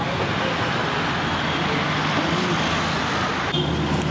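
Busy street traffic noise, steady and fairly loud, changing abruptly to a different background near the end.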